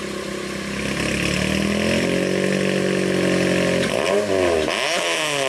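Honda Civic Type R EP3's 2.0-litre K20 four-cylinder engine revving through its aftermarket exhaust. It holds steady revs, rising a little about a second in, then takes a few quick throttle blips near the end with the revs dropping and climbing again.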